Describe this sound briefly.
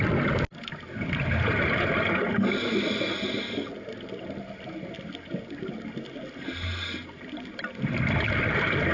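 Scuba diver's regulator breathing underwater.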